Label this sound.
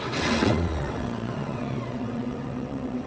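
car engine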